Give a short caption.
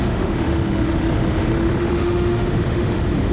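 Ski-Doo MXZ Blizzard two-stroke snowmobile accelerating hard from a stop to trail speed.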